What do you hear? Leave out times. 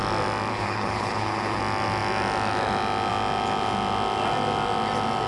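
A steady machine hum made of several held tones over a low drone, with no strokes or rhythm, and indistinct voices faintly beneath it.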